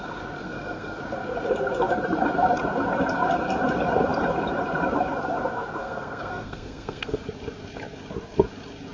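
Underwater recording: a muffled bubbling, swishing water noise with faint crackles, loudest a couple of seconds in. About seven seconds in it changes abruptly and becomes quieter.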